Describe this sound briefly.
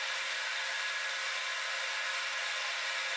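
Manual lathe turning a brass bar, the spindle running steadily while the tool cuts: a steady hissing whir with little low end.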